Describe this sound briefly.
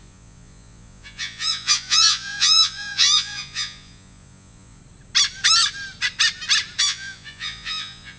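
Malabar pied hornbill calling.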